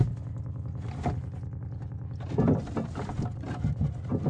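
A small boat's motor running steadily at a low, even pitch, with a few knocks and louder bursts over it.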